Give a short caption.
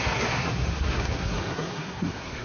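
Seaside ambience: waves washing, with wind buffeting the microphone in swells, over a low steady hum.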